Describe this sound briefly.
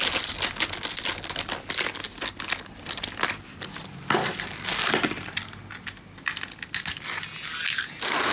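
Wooden toy Shinkansen train cars being handled and coupled together: an irregular run of small clicks and knocks.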